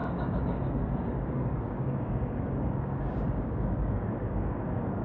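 Steady low rumble of outdoor city ambience heard from high up: distant Strip traffic with wind over the microphone.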